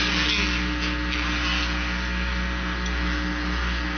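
Off-road race buggies' engines running at speed, fading over the first couple of seconds, with a steady low hum underneath.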